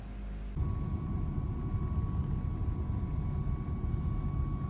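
A pilot boat's engines hum steadily at idle. About half a second in, the sound switches abruptly to the boat running fast across open water: a loud, rough engine rumble and the rush of its wake, with a steady high whine over it.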